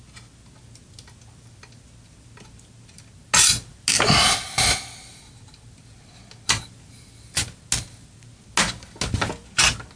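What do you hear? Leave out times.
Sharp clicks and taps of tools and small metal parts against a CD changer's sheet-metal chassis and circuit board.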